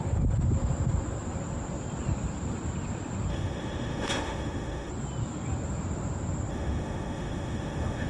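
Golf club striking the ball once on a short approach shot: a single sharp click about three and a half seconds in, over a steady high-pitched hum.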